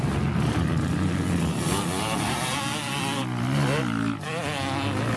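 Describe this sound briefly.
Motocross dirt bikes racing, their engines revving hard and dropping off again and again as riders accelerate, jump and pass, the pitch repeatedly climbing and falling.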